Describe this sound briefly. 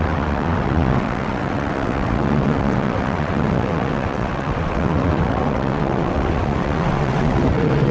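Steady outdoor noise with a low rumble and no clear separate events.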